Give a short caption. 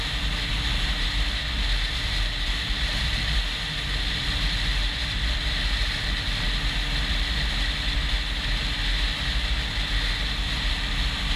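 Motorcycle riding steadily at highway speed, heard from a GoPro on the rider: wind buffets the microphone as a deep, unbroken rumble, over a steady engine hum and road hiss.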